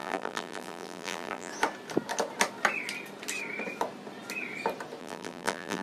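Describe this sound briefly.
Workbench handling: scattered clicks and knocks as a screwdriver is worked into wood blocks and quick-release bar clamps are squeezed shut on them.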